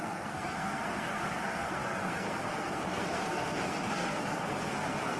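Steady wind rushing on the microphone over outdoor street noise, growing a little louder in the second half as the quiet direct-drive electric Jeep approaches.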